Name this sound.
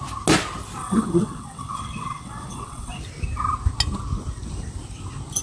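click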